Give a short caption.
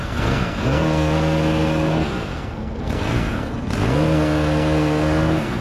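Chainsaw revved up in short bursts several times.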